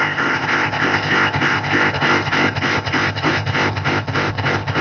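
Hole saw spinning in a South Bend 9-inch lathe and power-fed into a metal tube, rasping in a fast, even rhythm over the steady hum of the running lathe. The saw is finishing a tube notch, just breaking through the wall.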